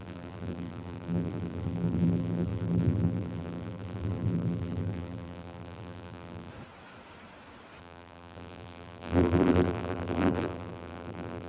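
Thunderstorm: steady rain hiss with a low rolling rumble of thunder from about one and a half to four and a half seconds in, then a loud, sudden thunderclap about nine and a half seconds in with a second crack right after.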